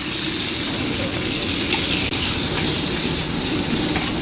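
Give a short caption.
Frying in a large steel wok: oil and ingredients sizzling while a metal spatula stirs and scrapes against the pan.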